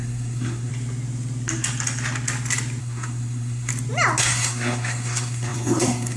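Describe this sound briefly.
Die-cast toy cars clicking and rattling against a plastic playset track.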